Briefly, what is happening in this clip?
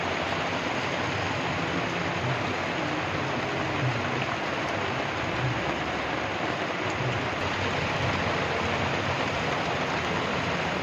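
Heavy rain pouring steadily onto a street, a constant even hiss, with the low sound of vehicles passing on the wet road underneath.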